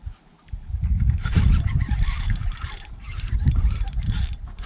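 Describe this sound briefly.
Irregular low rumbles of wind buffeting the microphone.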